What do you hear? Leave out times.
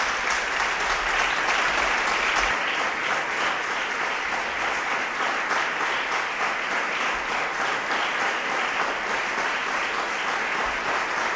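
Audience applauding.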